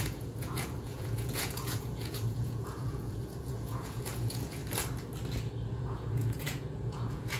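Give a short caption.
Rabbits biting, tearing and chewing fresh green leaves and stems: a fast, irregular run of small crisp crunches and snaps, over a low steady hum.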